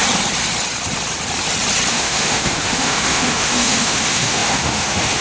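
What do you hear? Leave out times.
Steady hiss of rain and water spray around a vehicle driving on a wet road.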